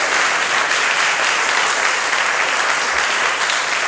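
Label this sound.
applause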